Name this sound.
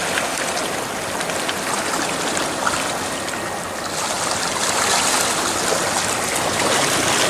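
water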